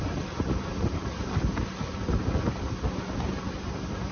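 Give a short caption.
Wind buffeting the microphone over rushing water and hissing spray from the hull of a boat running at speed.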